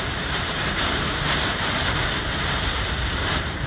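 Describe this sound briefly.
Storm wind and heavy rain: a loud, steady rushing roar with wind buffeting the microphone.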